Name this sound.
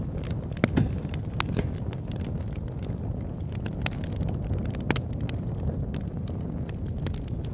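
crackle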